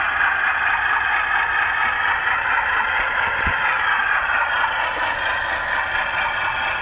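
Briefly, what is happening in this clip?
Sound-fitted OO-gauge Bachmann Class 37/9 model locomotive: a Howes DCC sound decoder plays the diesel engine note through the model's bass-reflex speaker, a steady running note whose pitch shifts a little now and then, over the rumble and scrape of the wheels on the track.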